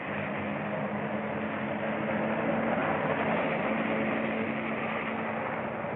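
Car engine running hard at speed with road noise, a steady drone that dips briefly near the end.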